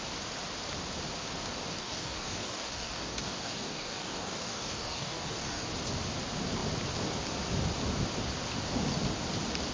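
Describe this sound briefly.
Heavy rain mixed with ice falling in a steady hiss, with a few sharp ticks here and there.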